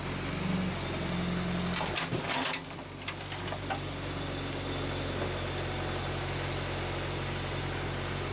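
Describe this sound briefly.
John Deere 310A backhoe's engine running steadily as the backhoe digs at a stump, its hum changing in strength several times. Sharp clanks and knocks from the bucket and linkage come at irregular intervals over it.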